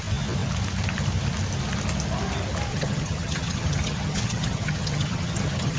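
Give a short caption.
Steady rain falling, with scattered ticks of drops over a low continuous rumble.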